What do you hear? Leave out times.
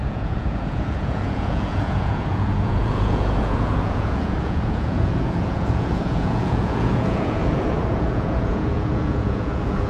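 Night city street ambience.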